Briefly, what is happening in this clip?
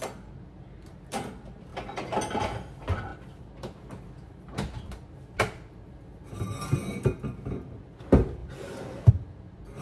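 Dishes, glasses and cutlery clinking and clattering in a run of separate knocks as a dishwasher is unloaded.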